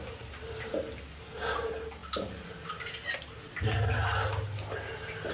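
Water sloshing and lapping as someone wades through deep water in a flooded rock mine tunnel, with a few small drips and splashes, a stronger surge of sloshing about three and a half seconds in.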